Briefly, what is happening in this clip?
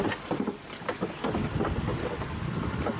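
Goats biting and chewing watermelon close up, a run of irregular wet crunches and snaps, over a steady noisy background.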